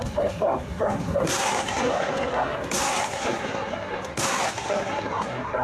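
Three gunshots from a hunter's long gun, about a second and a half apart, each trailing off in an echo. Hunting hounds bay before and after the shots.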